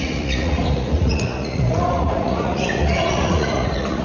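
Badminton rallies in a large echoing sports hall: rackets hitting shuttlecocks in sharp clicks, with sneakers squeaking on the court floor.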